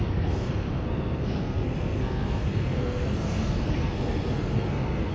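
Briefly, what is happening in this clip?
High wind and road noise heard from inside a car moving at highway speed: a steady low rumble with no breaks.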